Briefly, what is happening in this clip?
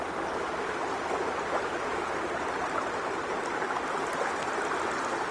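A shallow creek flowing steadily over stones, a constant babbling rush of water.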